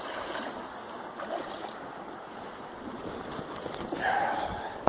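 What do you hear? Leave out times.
River water flowing and splashing against the bank, with irregular knocks and rustling from a hand-held phone microphone and wind.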